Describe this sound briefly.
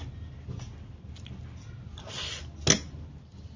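A person eating fried instant noodles close to the microphone: strands slurped in with short sucking hisses, and chewing. Sharp clicks and smacks come through.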